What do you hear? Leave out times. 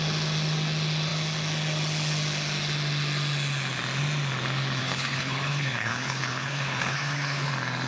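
Highly tuned IHC 955 pulling tractor, rated at about 1000 competition horsepower, running flat out as it pulls the sled, with a loud, steady engine note.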